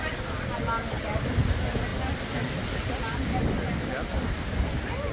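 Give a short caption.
Wind buffeting the microphone, a steady low rumble, with faint snatches of people talking in the distance.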